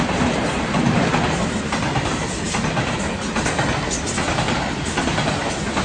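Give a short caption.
A diesel-hauled freight train passing close by at speed.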